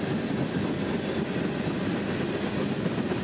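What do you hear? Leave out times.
Freight train of open-top hopper cars rolling past at close range: steel wheels on the rails making a steady, unbroken rumble and clatter.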